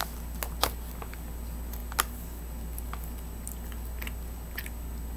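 Cotton candy being chewed: scattered small wet mouth clicks and smacks, the sharpest about a half and one and a half seconds in.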